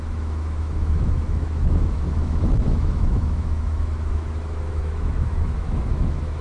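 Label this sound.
quadcopter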